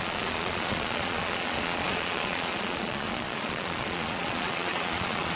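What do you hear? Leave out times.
Heavy downpour: dense rain pouring steadily onto flooded paving stones, an unbroken hiss.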